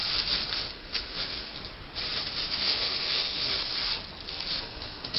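Hedgehogs scuffling on concrete: a curled-up hedgehog is pushed and rolled about. Several rustling, scraping bursts come and go, the longest about two seconds long near the middle.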